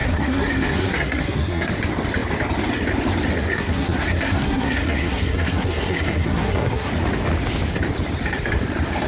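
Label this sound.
freight train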